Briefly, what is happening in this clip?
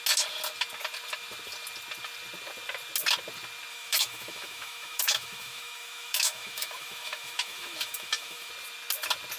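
Sharp, irregular clicks of pool balls during play.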